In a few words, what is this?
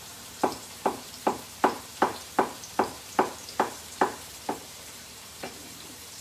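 knife chopping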